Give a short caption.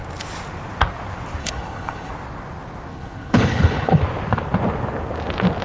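Aerial firework shells bursting.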